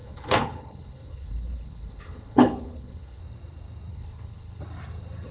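Steady high chirring of crickets, with two short sharp clicks from a microwave oven's door being handled: one about half a second in as the door is opened, another about two and a half seconds in.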